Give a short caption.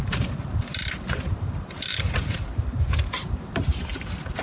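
Ratchet wrench clicking in short strokes, with metal tool clinks, as the nut on the alternator's positive cable terminal is run down and tightened.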